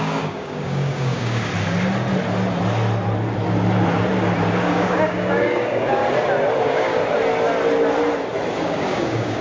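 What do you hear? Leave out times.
A Limited Late Model dirt-track race car's V8 running hard on a qualifying lap, the engine note repeatedly rising down the straights and falling as the driver lifts into the turns.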